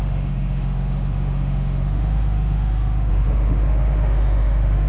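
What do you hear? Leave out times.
Heavy construction machine's diesel engine running steadily, with only slight rises and falls in level.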